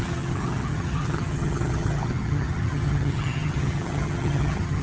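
Domestic cat purring steadily while being stroked: a faint, low, fluttering rumble.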